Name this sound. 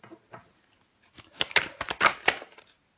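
playing cards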